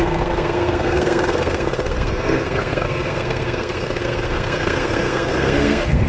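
Moped engine running at low speed in traffic, its pitch rising as it revs up about six seconds in, over a steady rumble of wind on the microphone.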